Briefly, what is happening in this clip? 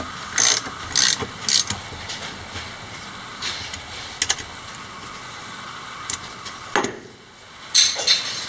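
A cleaned and reassembled 4-horsepower DC electric motor being turned and handled by hand, giving a faint steady whir with scattered clicks and short scrapes; it sounds smooth.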